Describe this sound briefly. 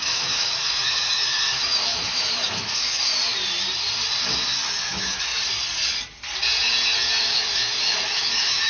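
Corded electric angle grinder running under load against the metal pump-house lid.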